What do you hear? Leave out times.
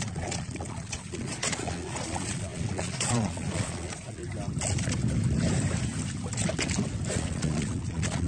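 Wind buffeting the microphone and water sloshing against the hull of a small outrigger boat drifting at sea, with irregular knocks from gear being handled in the boat. No engine is running.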